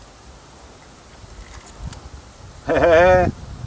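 A short, wavering vocal call lasting about half a second, about three seconds in, after a stretch of faint low background.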